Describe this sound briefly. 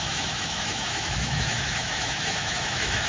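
Wadded paper towel rubbing over the oil-painted surface of a small stretched canvas in repeated strokes, wiping off excess paint.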